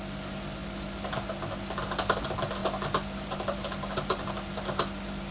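Typing on a computer keyboard: a run of irregular key clicks that starts about a second in and stops shortly before the end, over a steady background hum.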